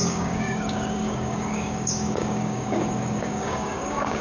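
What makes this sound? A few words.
surf and chirps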